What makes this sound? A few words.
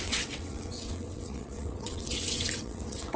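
pouring water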